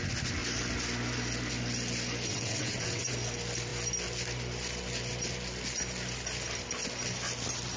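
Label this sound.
dog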